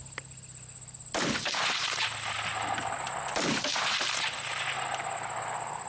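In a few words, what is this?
rifle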